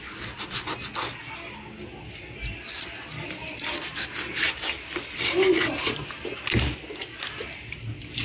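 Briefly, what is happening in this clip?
Kitchen knife cutting through a raw red devil cichlid on a plastic cutting board: faint, scattered scrapes and clicks of the blade through flesh and skin.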